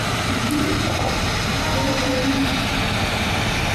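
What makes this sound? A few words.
hot air gun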